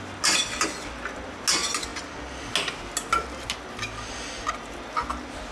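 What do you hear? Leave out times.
Metal tongs clicking and clinking against a steel ladle and stainless sauté pan while tagliatelle is twirled into a nest in the ladle: about ten sharp, uneven metallic strikes.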